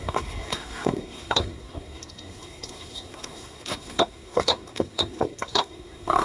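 Raw chicken pieces being placed and arranged by hand in a metal cooking pot: scattered sharp taps and knocks of meat and bone against the metal, coming thickest a little past halfway.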